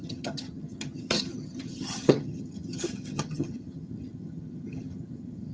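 Wires and a plastic graphics-card power connector being handled: scattered small clicks and rustles as wire ends are worked into the connector, the sharpest click about two seconds in, over a faint steady hum.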